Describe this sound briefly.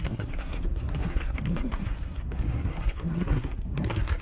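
Wind rushing and buffeting over a helmet-mounted camera's microphone during a fast descent, with a constant low rumble and rattling knocks as the bike runs over rough ground.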